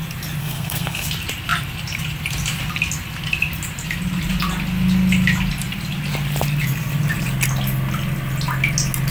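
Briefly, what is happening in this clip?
Cats lapping milk from a small bottle-cap lid, a scatter of small wet clicks and drips. Under them runs a low, steady rumble, the loudest part of the sound.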